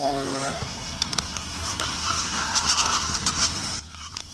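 Rally car engine running hard on the stage, its note wavering with the throttle and fading in the first second. It gives way to a noisy rush with scattered crackles, then cuts to a quieter steady hiss about four seconds in.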